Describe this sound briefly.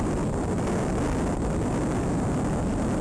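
Steady rush of wind over the onboard camera of a Multiplex Cularis model glider in flight.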